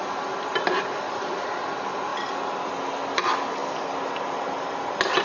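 Cashews and raisins in hot ghee sizzling steadily in a non-stick pan as they are spooned out, with three short clinks of the utensil against the pan or plate, about a half, three and four and a half seconds in.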